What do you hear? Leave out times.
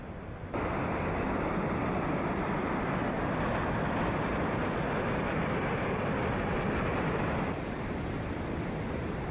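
Steady rushing of waterfalls and fast river water, a dense noise of falling water that jumps abruptly in loudness and tone several times as the shots change.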